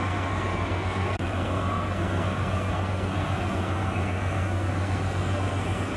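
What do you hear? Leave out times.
Steady low drone of a river passenger launch's diesel engines running at speed, with rushing water and a murmur of voices.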